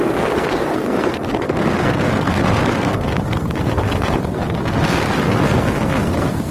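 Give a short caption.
Wind rushing over the microphone of a camera carried by a moving skier, with skis sliding over packed snow.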